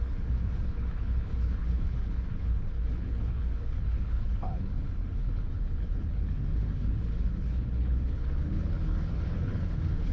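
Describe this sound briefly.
Suzuki Vitara 4x4 driving slowly on snowy city streets, heard from inside the cabin: a steady low engine and road rumble.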